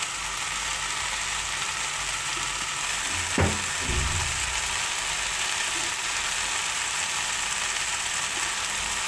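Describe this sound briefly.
Chopped okra and onions sizzling steadily as they fry in a nonstick pan, with a light knock or two.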